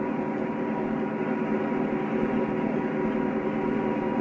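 Steady electrical hum over hiss, several unchanging tones held together, with the dull, narrow sound of an old film soundtrack.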